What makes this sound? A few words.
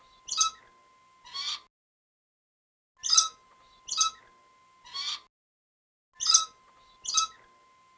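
bird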